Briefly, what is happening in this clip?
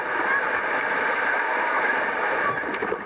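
Whitewater rapids rushing around an inflatable raft as the crew paddles through.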